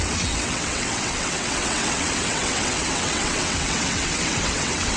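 Steady rushing, hissing noise of a firecracker market on fire, its stock of fireworks burning off amid thick smoke.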